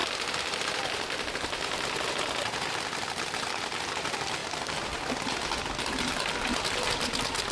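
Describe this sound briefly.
Several paintball markers firing rapidly and continuously, a dense crackle of overlapping shots.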